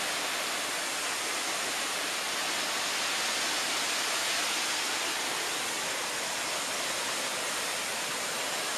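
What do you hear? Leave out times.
Waterfall pouring down a rock cliff into a plunge pool: a loud, steady rush of falling water.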